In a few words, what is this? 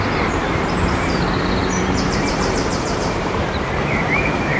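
bird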